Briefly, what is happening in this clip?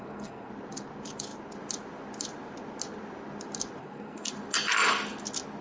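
Light clicks and taps of small plastic parts and tiny metal screws being handled and screwed into a Tamiya Mini 4WD plastic chassis with a small screwdriver on a wooden tabletop. A few louder clacks stand out among the scattered ticks.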